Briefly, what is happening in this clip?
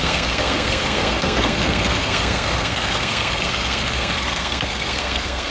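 Steady heavy rain hissing on a vehicle and its windows, with a low rumble underneath. A few sharp ticks stand out.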